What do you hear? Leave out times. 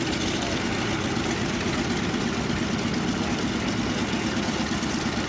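Vought F4U Corsair's Pratt & Whitney R-2800 eighteen-cylinder radial engine running at low taxi power as the fighter rolls along the runway: a steady, loud rumble with a fast, uneven beat.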